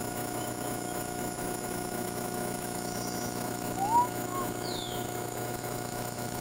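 Forest bird calls: a high whistle sliding downward about five seconds in, and a short rising two-note call just before it, the loudest sound, over a faint steady electrical hum.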